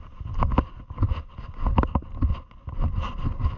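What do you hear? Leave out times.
Wind buffeting the camera microphone in uneven gusts, with scattered irregular knocks from the moving camera.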